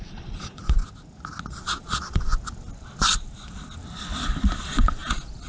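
Footsteps on dry twigs, leaves and pine litter: soft, irregular crunching and crackling, with a sharper snap about three seconds in and another near the end, under a faint breathy hiss.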